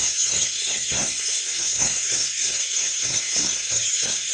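Blacksmith's forge running with a steady high hiss, under a fast, even pulsing knock about four times a second.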